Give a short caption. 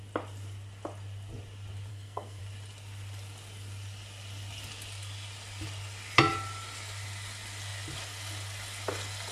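Raw chicken strips sizzling in hot sunflower oil in a stainless frying pan as pieces are laid in by hand. The sizzle grows as the pan fills.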